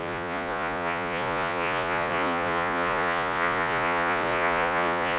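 A crowd applauding, many hands clapping at once, growing steadily louder.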